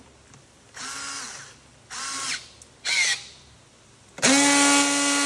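Battery-powered V2 strapping tool's motor test-running on plastic strap: three short runs about a second apart, then a louder steady whine that starts about four and a half seconds in and keeps going. The motor now starts and stops on command after the repair.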